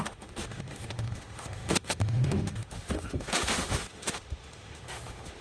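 Luggage being loaded into a plastic Thule roof cargo box: scattered knocks, clicks and scuffs as bags are pushed in and shifted, with a couple of longer sliding scrapes.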